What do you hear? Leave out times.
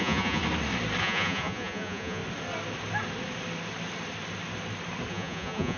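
Rally car engines at full throttle, the pitch climbing and dropping again and again as the cars accelerate through the gears.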